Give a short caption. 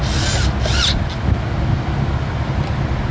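Snap-on cordless power tool run in three short bursts, its motor whining up and winding down each time, as it tightens a nut on the fuse box terminal.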